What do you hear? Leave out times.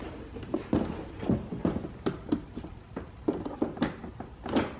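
Plastic inner door trim panel of a Kia Forte being angled and pushed onto the door: a run of irregular knocks, clicks and rattles of hard plastic, busiest over the first two-thirds and thinning out later.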